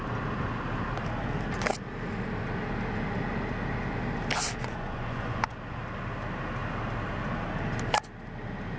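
Steady road and engine noise inside a moving car's cabin, broken by several brief sharp clicks.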